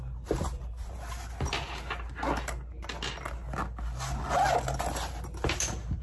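Handling noise from a padded fabric laptop sleeve and a shrink-wrapped plastic laptop case being moved about on a wooden desk: rustling with a few light clicks and knocks.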